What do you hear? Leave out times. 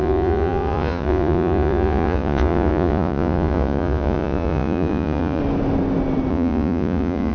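2017 Yamaha R6's 600 cc inline-four engine accelerating through the gears.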